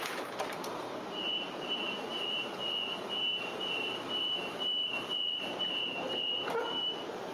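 Waratah train door-closing warning: a single high beep repeated about twice a second for some six seconds, over the steady noise of the carriage, signalling that the doors are about to shut.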